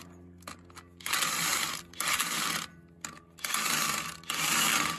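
Cordless DeWalt power driver spinning a homemade notched tube cutter over the chipper-drum knife bolt heads, grinding out packed wood debris. It runs in four short bursts, each under a second.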